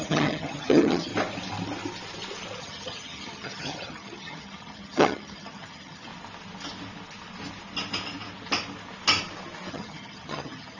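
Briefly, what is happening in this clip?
Scattered clinks and knocks of cookware and dishes, over a steady low background noise.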